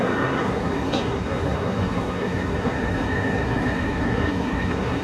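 Steady machine hum with a constant whine, the running noise of commercial kitchen appliances, with a brief click about half a second in.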